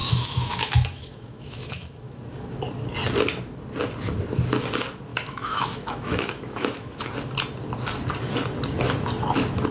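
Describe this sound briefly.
Close-miked chewing and crunching of a candy apple, the red hard-candy coating and the apple flesh beneath it, with dense crackles and clicks throughout and two louder moments.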